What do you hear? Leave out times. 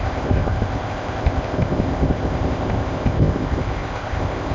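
A vehicle engine idling steadily, heard from inside a stopped car's cabin, mostly a low, even hum.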